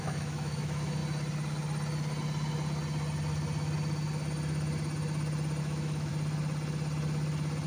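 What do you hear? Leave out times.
Bosch front-loading washing machine running with a carpet in the drum, giving a steady low hum that does not change.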